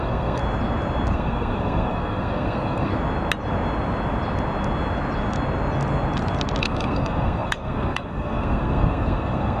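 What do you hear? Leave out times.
Steady rumble of a TEM18DM diesel locomotive slowly approaching with a passenger train.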